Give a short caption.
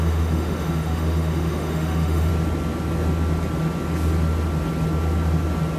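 Steady low mechanical hum of running shop equipment.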